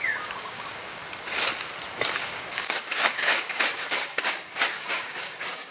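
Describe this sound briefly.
Outdoor forest ambience.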